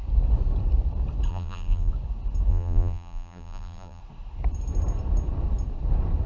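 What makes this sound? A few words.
wind noise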